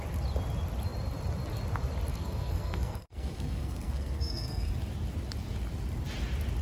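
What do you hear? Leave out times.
Outdoor ambience on a rainy day: a steady hiss of light rain over a low rumble.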